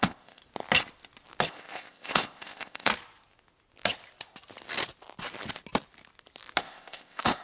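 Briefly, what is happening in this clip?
Dry juniper branches being broken up for stove kindling.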